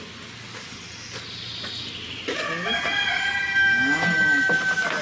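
A rooster crows once, starting about two seconds in and lasting nearly three seconds, ending on a long drawn-out note. A few sharp knocks sound alongside it.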